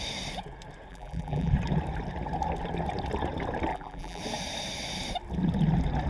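Scuba diver breathing through a regulator underwater: two cycles of a short hissing inhalation, each followed by a longer, low bubbling exhalation.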